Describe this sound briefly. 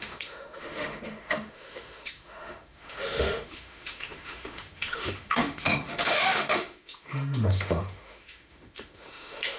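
Eating at a table: chopsticks and spoons click and scrape against bowls and a metal pan, in scattered, irregular knocks.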